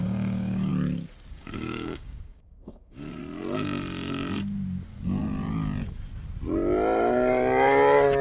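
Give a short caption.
Bear calls.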